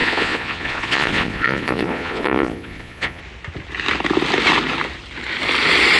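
Plastic fertilizer sacks rustling and crinkling as they are handled and folded, with a few sharp knocks. A longer rustle swells up near the end.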